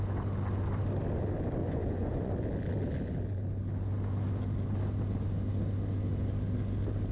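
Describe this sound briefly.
Motorcycle engine running steadily at cruising speed, with wind rushing over the microphone.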